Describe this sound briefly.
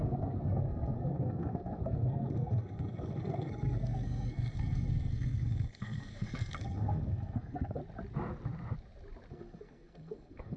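Underwater sound of a diver breathing through a surface-supplied hookah regulator: long rushes of air and exhaled bubbles over churning water noise, stopping and starting a few times.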